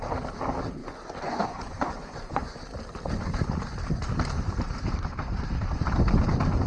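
Mountain bike riding fast down a dirt forest trail: wind rumbling on the microphone, tyres running over dirt and leaves, and scattered clicks and knocks as the bike rattles over bumps.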